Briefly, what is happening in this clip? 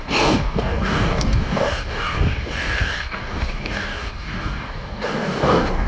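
Mountain bike being ridden along a dirt trail: wind buffeting the microphone over the rumble of the tyres, with frequent short knocks and rattles from the bike over bumps.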